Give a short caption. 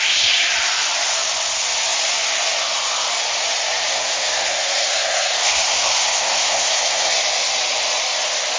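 Kwazar Orion hand-pump foam sprayer hissing steadily as it sprays thick foam out through its black foam filter nozzle.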